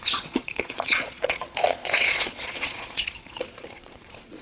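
Close-miked biting and chewing of deep-fried Korean hot dogs, the batter crust crunching in irregular bursts, loudest about two seconds in.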